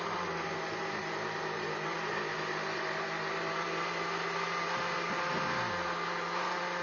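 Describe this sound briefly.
Countertop blender motor running steadily at full speed, blending pancake batter in its jar.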